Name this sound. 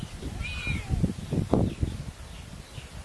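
cat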